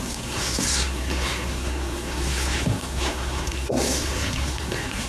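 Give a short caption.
Wire whisk stirring a thick glutinous rice flour and water mix in a plastic bowl.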